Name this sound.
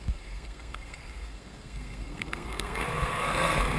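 skis in snow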